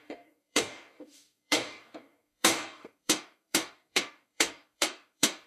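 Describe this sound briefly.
Soft-faced mallet tapping a half-inch hardened steel dowel pin into its hole, about a dozen sharp strikes.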